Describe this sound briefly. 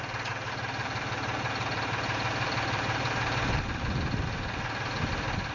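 Massey Ferguson tractor's diesel engine running steadily.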